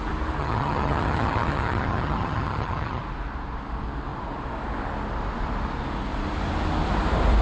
cologne, rudolfplatz, verkehr
soundmap: köln/ nrw
rudolfplatz an strassenbahnhaltestelle unter hahntorburg, an und abschwellender verkehr auf steinpflasterstrasse, morgens
project: social ambiences/ listen to the people - in & outdoor nearfield recordings